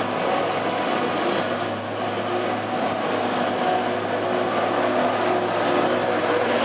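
Stadler GTW 2/6 diesel-electric railcar running along the platform and past at close range: a steady engine drone with several held tones, over the rumble of wheels on the rails.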